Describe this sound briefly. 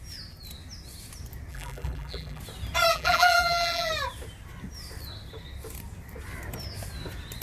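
Kitchen scissors clicking and scraping as they snip and scale a live climbing perch.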